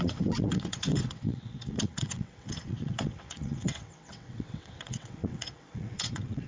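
Clicks of an ignition key switch being worked on a boat's dashboard panel, with the keyring jangling, over irregular low rumbling handling noise. This is the key being turned before a cold start of the turbo diesel.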